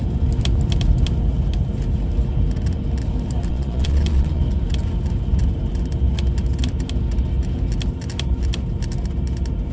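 Bus cabin heard from inside while the bus drives on the highway: a steady low road and engine rumble with a faint constant hum, and frequent light rattling clicks from the cabin fittings.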